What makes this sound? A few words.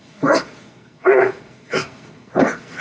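dog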